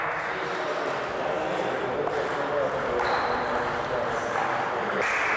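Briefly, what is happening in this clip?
Table tennis balls clicking off bats and table tops in quick, irregular strokes during rallies, with more clicks from the neighbouring tables. Underneath is a steady, loud background of voices and hall noise.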